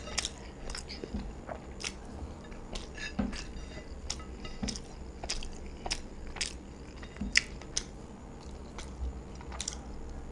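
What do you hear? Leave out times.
Close-miked eating sounds.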